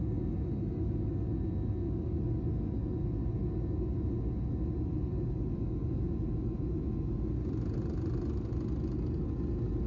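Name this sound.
jet engine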